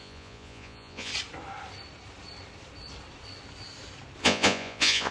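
A metal spoon scraping and knocking against a metal cooking pot as cooked biryani rice is lifted and turned over: a soft rustle of the rice about a second in, then a quick run of sharp scrapes and clicks near the end.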